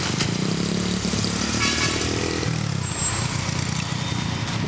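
Road vehicle engines running steadily. A motorcycle engine passes close, its pitch shifting during the first few seconds before the sound settles into a lower, steady engine drone.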